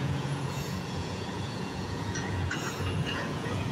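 Diesel engines of demolition excavators running as a steady low hum, with a few faint clinks a little past the middle.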